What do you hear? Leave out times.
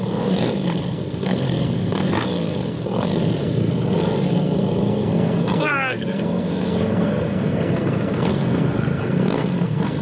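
Motorcycle engines running at a standstill at a drag-race start line, their speed wavering up and down.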